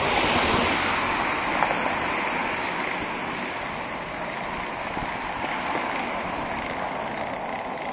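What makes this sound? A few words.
bicycle ride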